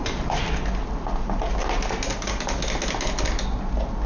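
Hand-operated metal cup flour sifter being worked, giving a rapid, steady run of light metallic clicks as flour is sifted through it.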